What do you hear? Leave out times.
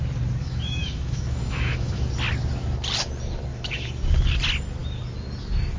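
Starlings calling: many short, high chirps and whistles from several birds, over a steady low hum.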